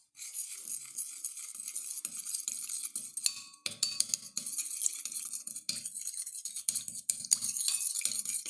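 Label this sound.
spoon stirring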